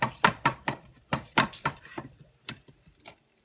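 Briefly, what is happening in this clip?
A wrapped stick of margarine knocking and rubbing around a frying pan as it greases it.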